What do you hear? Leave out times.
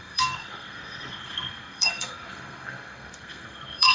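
Metal spoon clinking against a glass mixing bowl while soya chunks are tossed in cornflour: a dozen or so irregular ringing clinks.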